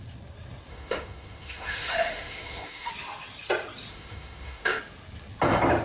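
Chicken stock in a cooking pot splashing and dripping in a few short, separate bursts, the loudest near the end.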